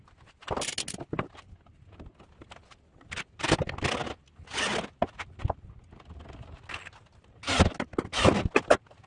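Yellow DeWalt-style cordless drill driving screws into a pine 2x4 frame, in several short bursts of grinding, scraping noise.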